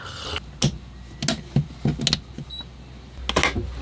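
A few sharp, separate clicks about a second apart, the loudest near the end, as a red rotary marine battery switch is turned.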